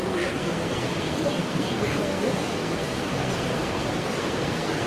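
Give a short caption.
A large herd of wildebeest crossing a river: steady splashing of water as the animals plunge in and swim, with many short, overlapping grunting calls from the herd.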